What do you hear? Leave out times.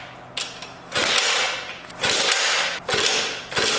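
A freshly rebuilt 1980 Puch Maxi moped's two-stroke engine being kick-started on the pedal for its first start. It turns over in about six separate bursts, one for each kick.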